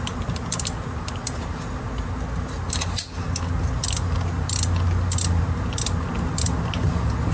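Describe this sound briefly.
A 3/8-inch socket ratchet clicking in runs of short back-and-forth strokes as it turns a spark plug socket on an extension, loosening a spark plug in a Honda V6 cylinder head.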